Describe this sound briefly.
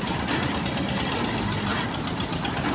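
Engine of a truck-mounted borewell drilling rig running steadily and loudly, with a few sharp knocks from the rig.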